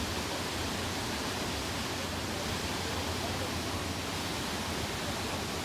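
Steady rushing of water from a burst water main, gushing up through the pavement and pouring across the street.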